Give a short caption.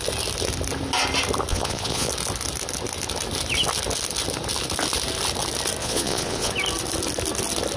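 Coconut curry bubbling in a wide pan over a wood fire, a steady sizzling and crackling with many small pops, and a ladle stirring through it, with a few sharper knocks.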